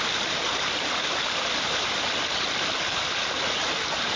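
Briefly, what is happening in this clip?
Small stream running with a steady babble of flowing water that holds at an even level throughout.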